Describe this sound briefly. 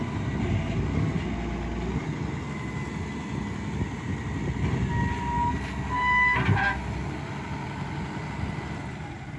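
Volvo EW145B wheeled excavator's diesel engine running, its pitch rising and falling as the revs change.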